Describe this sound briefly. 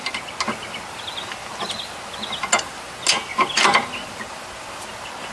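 Adjustable wrench clicking against a nut and threaded rod as it is set back on and turned a stroke at a time, tightening a homemade bushing press to draw a new bushing the last bit into a trailing arm.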